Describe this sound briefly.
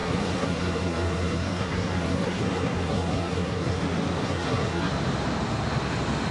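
Diesel engines of HAMM tandem asphalt rollers running with a steady low hum.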